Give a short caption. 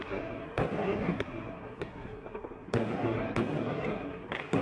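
A firework cake firing shot after shot.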